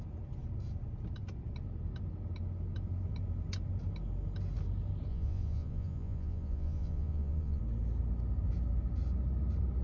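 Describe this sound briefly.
Steady low rumble of a car driving in traffic, heard from inside the cabin.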